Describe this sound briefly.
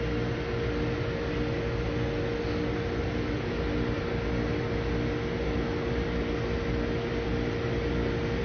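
Steady mechanical hum with a constant low drone and an even hiss, like a fan or ventilation unit running.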